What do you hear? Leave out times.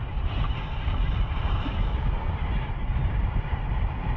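Steady rumbling noise of wind and choppy sea, heard aboard a small inflatable boat.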